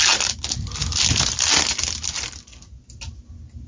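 A foil trading-card pack wrapper being torn open at its crimped seal and crinkled in the hands: a run of crackling tears for about two and a half seconds, then it goes quiet apart from a few faint ticks.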